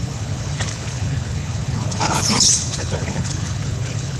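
A macaque gives a short, high-pitched squeal about two and a half seconds in, over a steady low rumble.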